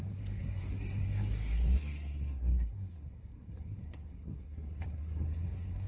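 Dodge Ram 2500 pickup's engine working under load as the snow plow pushes into a bank, heard from inside the cab. The engine note rises twice and drops off abruptly each time, once about one and a half seconds in and again near the end, with a faint hiss during the first push.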